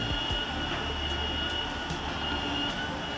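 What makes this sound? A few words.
machine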